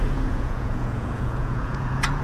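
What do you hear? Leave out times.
Road traffic passing close by: cars and a van driving past on a busy road.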